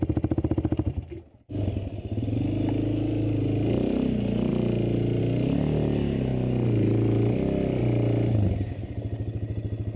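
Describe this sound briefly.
Honda TRX450R quad's single-cylinder four-stroke engine running while the quad is backed down metal loading ramps off a pickup.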